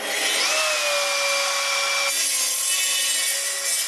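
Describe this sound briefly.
Table saw running with a steady blade whine while it cuts through a block of wood on a crosscut sled.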